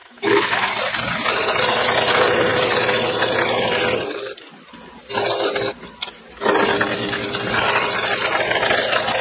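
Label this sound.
sewing machine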